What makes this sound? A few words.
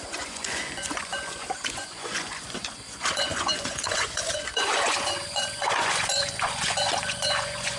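water splashing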